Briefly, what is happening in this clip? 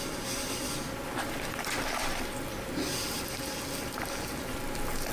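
Deli fried chicken being torn apart by hand: the crispy breading crackles and the meat squishes as it pulls away, with close chewing.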